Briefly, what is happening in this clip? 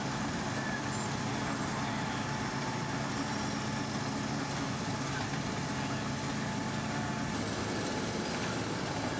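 Wirtgen W120F cold planer running steadily as it mills off old asphalt: a loud, continuous din of the diesel engine and the cutting drum grinding the pavement, with a constant engine hum underneath.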